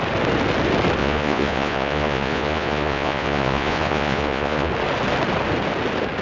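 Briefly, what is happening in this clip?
Steady wind noise rushing over the microphone aboard a Staten Island ferry, with the boat's running noise beneath; an even, unbroken rushing sound.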